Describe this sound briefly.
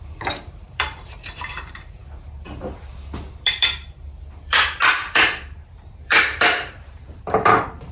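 Irregular wooden knocks and short rubbing strokes of wood on wood as an antique wooden jack plane and a board are worked at a bench. Some strokes are longer, scraping ones; the rest are sharp single knocks.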